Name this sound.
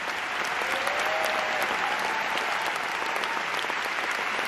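applause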